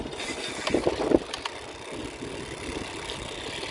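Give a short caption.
Wind buffeting the microphone of a chest-mounted phone while a mountain bike rolls over a dirt street, with a steady rumble and a few knocks and rattles from the bike.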